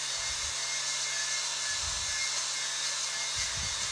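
Wire wheel spinning on a power tool, scrubbing primer off a sandblasted cast iron plate down to bare metal. A steady whirring hiss with a constant hum, and rough low rumbles come and go as the wheel is pressed into the iron.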